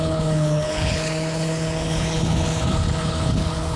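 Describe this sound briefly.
Electric RC helicopter (SAB Goblin Fireball) in flight: the steady whine of its main rotor and motor.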